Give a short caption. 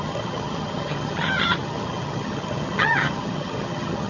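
Week-old kitten mewing.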